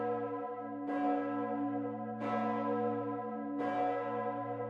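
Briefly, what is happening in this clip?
Gloriosa.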